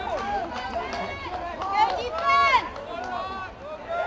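Several people shouting and calling out at once, with no clear words, and one loud shout about two and a half seconds in.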